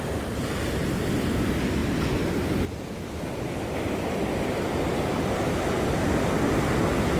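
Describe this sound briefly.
Ocean surf breaking and washing up the sand, swelling louder and easing off with each wave, with some wind on the microphone.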